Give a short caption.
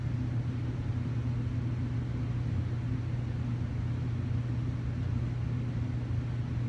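Steady low hum with a faint hiss, unchanging throughout: room background noise.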